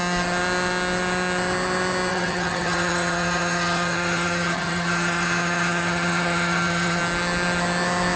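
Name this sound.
electric motor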